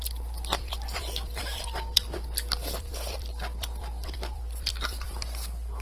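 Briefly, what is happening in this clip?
Close-up biting and chewing of crisp green vegetables, with many irregular sharp crunches, over a steady low hum.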